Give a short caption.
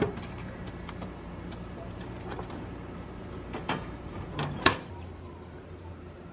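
Drink vending machine dispensing.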